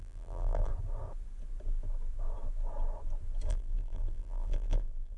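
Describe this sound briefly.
Hands working steel toy forklift parts and a C-clamp.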